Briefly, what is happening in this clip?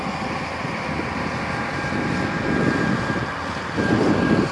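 Distant coal train hauled by a JS-class steam locomotive, a steady far-off running rumble.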